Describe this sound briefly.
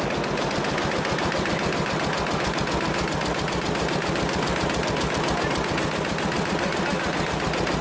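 Multi-head computerized quilting embroidery machine running, its row of needle heads stitching with a rapid, steady clatter.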